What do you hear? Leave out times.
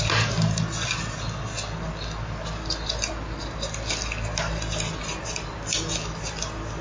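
A cardboard box being opened and its paper and plastic packaging handled, in irregular bursts of rustling, crinkling and sharp clicks.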